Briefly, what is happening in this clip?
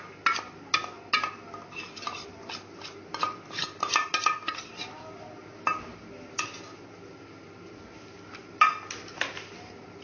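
A metal spoon clinking and scraping against a stainless-steel bowl as thick spice marinade is scooped out.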